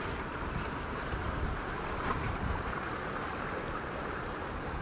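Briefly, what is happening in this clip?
Wind noise on the microphone: a steady low rumble and hiss.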